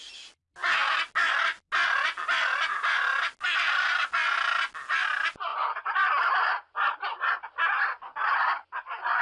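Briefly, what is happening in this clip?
Macaw squawking over and over in quick succession, with a few short breaks.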